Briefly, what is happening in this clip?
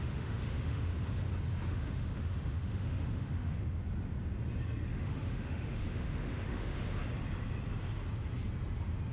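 Double-stack container freight train passing close by: a steady, loud rolling noise of steel wheels on the rails with a deep low rumble underneath.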